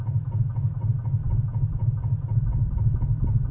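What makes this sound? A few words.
model boat motor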